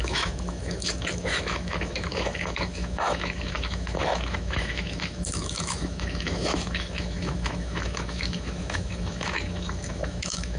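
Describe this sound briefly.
Close-miked eating: a person chewing mouthfuls of soy-marinated raw fish and rice, with scattered short clicks and taps of wooden chopsticks against a plastic takeout bowl.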